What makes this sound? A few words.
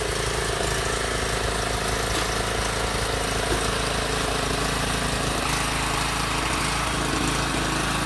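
mower engine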